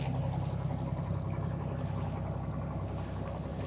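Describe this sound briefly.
Steady low drone of a river boat's engine, holding even throughout, with a few faint clicks over it.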